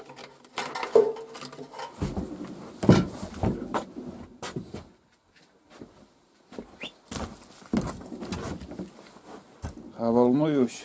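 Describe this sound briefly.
Split firewood being laid by hand in the firebox of a homemade sheet-steel burzhuika stove: scattered knocks and clatters of wood against wood and steel, with rustling between them.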